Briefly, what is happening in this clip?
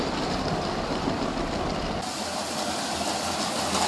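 LEGO City toy trains running on plastic track: the electric motor whirring and the wheels rattling over the track. It is first heard close up from a camera riding on the train.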